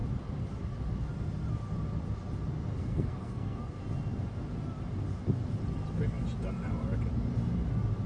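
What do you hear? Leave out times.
Steady low rumble of a vehicle's engine and running gear, heard from inside the cabin as it drives slowly along a flooded road.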